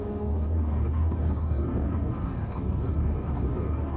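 Tram running on its rails, heard from inside the car: a steady low rumble from the wheels, with a thin high wheel squeal for about a second and a half in the middle.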